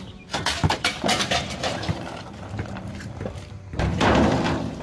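A run of knocks, clicks and clatters from the parts of a homemade Rube Goldberg contraption being handled and set off. One sharp hit comes about a second in, and a loud rushing scrape follows near the end.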